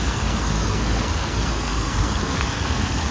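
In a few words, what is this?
fountain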